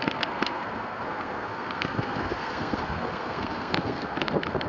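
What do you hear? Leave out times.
Wind rushing over a moving camera's microphone, mixed with the steady noise of car traffic on a busy road. A few sharp clicks and crackles break through now and then.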